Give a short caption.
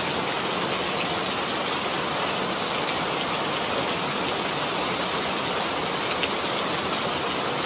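Rain falling steadily, an even hiss with no breaks.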